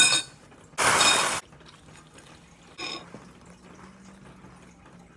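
Milk poured from a plastic gallon jug into a ceramic bowl: a loud clatter with a ringing tone, then a short pouring rush, and a smaller clink about two and a half seconds in.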